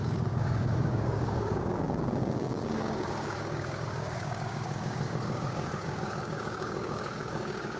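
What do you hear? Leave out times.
Class 37 diesel locomotives pulling away under power.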